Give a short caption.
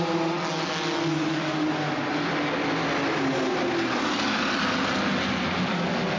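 Several historic racing cars driving up a race track straight one after another, their engines revving, with overlapping engine notes rising and falling in pitch as they pass.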